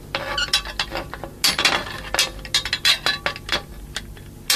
Metal rattling
A rattling sound of metal against metal. Can be used for equipment in movement, I used it for soldiers carrying metal weapons.
gear, weapons, movement, rattle, rattling, hitting, equipment